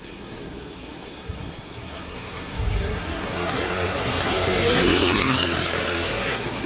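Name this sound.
kart engine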